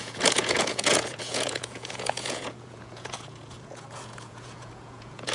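Plastic bag of potting soil crinkling and rustling as soil is shaken out of it into fibre seedling pots, in irregular bursts over the first three seconds and again briefly near the end.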